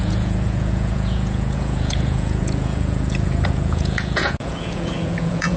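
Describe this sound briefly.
Eating by hand from steel plates: scattered small clicks and taps of fingers mixing rice against the metal, over a steady low hum.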